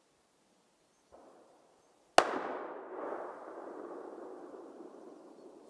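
A single gunshot about two and a half seconds in, sharp and loud, followed by a long echo that rolls on and dies away over several seconds.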